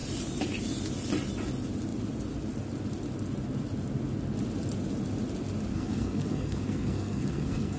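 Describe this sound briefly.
Sliced shallots, garlic and bird's eye chilies sizzling in hot oil in a wok, stirred with a spatula that scrapes and taps against the pan now and then.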